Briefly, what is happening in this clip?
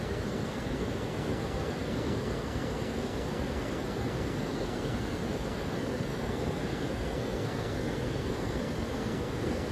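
Steady rushing noise of a muddy mountain river in flood, heavy with sediment and woody debris, loud and even, strongest in the low range.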